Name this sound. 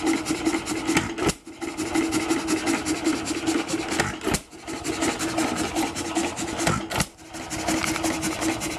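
stationary engine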